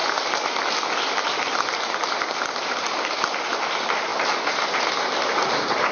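Audience applauding, many people clapping together, dying away near the end.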